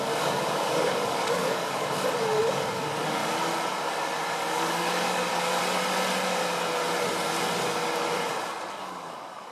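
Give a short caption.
Off-road 4x4 engine revved hard under load.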